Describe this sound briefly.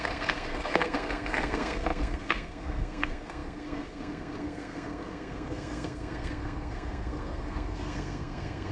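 Bicycle riding noise: tyres on the road and wind on the microphone, with scattered clicks and knocks and a faint steady hum.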